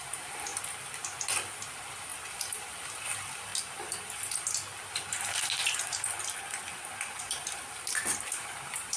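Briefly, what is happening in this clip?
Bread manchurian balls deep-frying in hot mustard oil in a kadai: a steady sizzle with scattered pops and crackles. A few sharper clicks come from the steel spoon touching the pan as the balls are turned.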